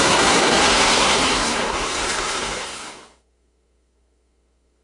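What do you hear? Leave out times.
A steady rushing noise with a deep rumble underneath, swelling and easing a couple of times.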